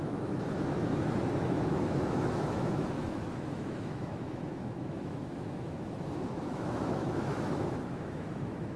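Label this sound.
ocean waves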